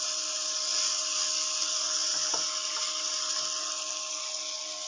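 Mixed vegetables frying in a non-stick pan on an induction cooktop: a steady hiss under a steady electrical whine from the cooktop, with a light spatula knock against the pan about two and a half seconds in.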